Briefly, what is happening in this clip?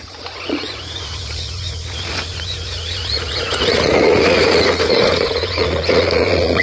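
Electric RC monster truck driven hard on gravel: its motor whines up and down with the throttle while the tyres skid and scatter loose gravel.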